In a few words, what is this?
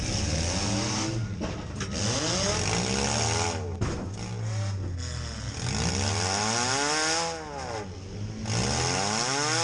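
car engine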